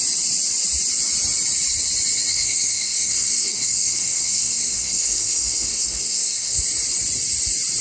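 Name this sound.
cicada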